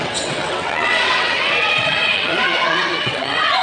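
A volleyball being struck and hitting the court in a gym, a few sharp hits during play, amid players' and spectators' shouting voices.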